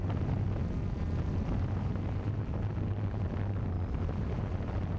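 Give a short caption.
Steady hum of a small camera drone's motors and propellers heard from the aircraft itself, with wind buffeting the microphone.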